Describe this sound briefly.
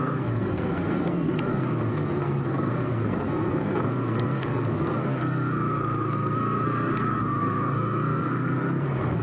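Small motorcycle's engine running under way, its pitch rising and falling with the throttle.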